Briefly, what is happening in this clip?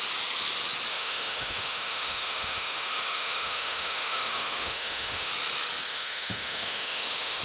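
A handheld power tool with an abrasive wheel grinds the paint off the steel moped exhaust so the weld will take.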